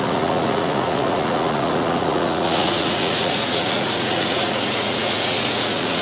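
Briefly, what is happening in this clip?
Air compressor feeding a hopper texture spray gun runs steadily.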